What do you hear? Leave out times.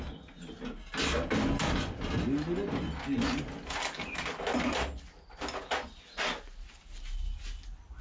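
Metal tools and parts clattering and knocking in a run of irregular sharp impacts as someone rummages through workshop storage for a pair of V-blocks.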